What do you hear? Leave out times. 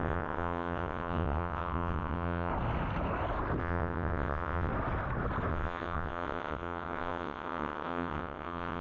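Waves breaking and surf washing through the shallows around a fishing kayak landing through the shore break, with heavy wind rumble on the microphone.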